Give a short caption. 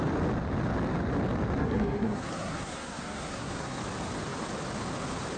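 Onboard-camera sound of a ten-engine battery-powered plane in flight. It opens with a faint steady whine from the electric motors and propellers.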